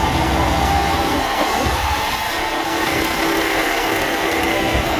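Isumi Railway Kiha 350 diesel railcar's engine idling, a steady hum with a low rumble.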